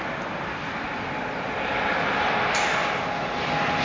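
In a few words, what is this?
jet airliner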